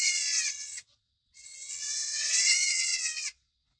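A young goat kid bleating: two long, high-pitched bleats, the second a little longer and rising slightly in pitch.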